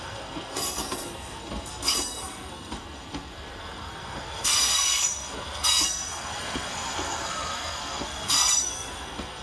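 Pair of Class 156 Sprinter diesel multiple units pulling out, their engines rumbling steadily. The wheels give about five short, high-pitched squeals, the longest around the middle.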